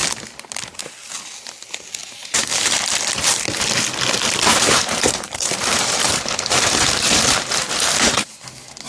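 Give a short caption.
Unboxing sounds.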